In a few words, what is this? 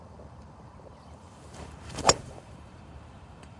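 golf club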